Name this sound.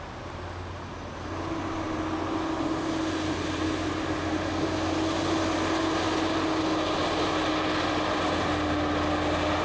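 crossing bell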